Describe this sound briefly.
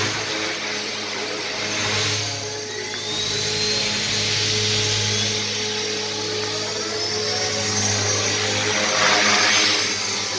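Radio-controlled model helicopter in flight.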